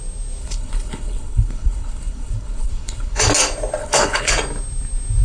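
Porcelain coffee cup set down on its saucer: a short clatter about three seconds in, followed by two sharp clinks of china.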